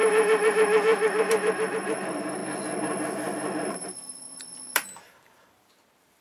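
MN-80 small lathe running while a knurling tool rolls a knurl into a brass nut: a hum that wavers rapidly in pitch. It winds down to a lower tone about three and a half seconds in, and there is a sharp click about a second later.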